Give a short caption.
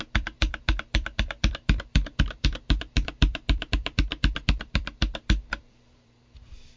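Typing on an MK870 mechanical keyboard fitted with a polycarbonate plate, JWK Black linear switches and DCX ABS keycaps.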